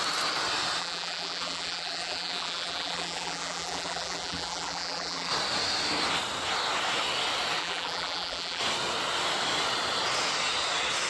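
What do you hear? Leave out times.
Vacuum cleaner running steadily, its rushing motor noise swelling and easing a little as it moves.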